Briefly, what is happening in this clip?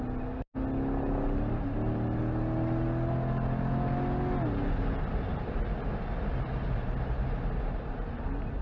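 Chevrolet Corvette C7 Grand Sport's 6.2-litre V8 at full throttle on track, heard from the car itself.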